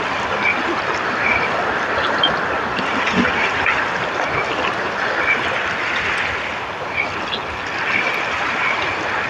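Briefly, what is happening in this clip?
Small sea waves lapping and splashing: a faint steady wash of water, with a few light ticks scattered through it.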